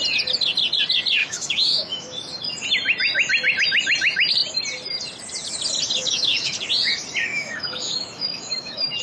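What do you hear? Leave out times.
Several birds singing and calling together, with chirps and repeated fast trills.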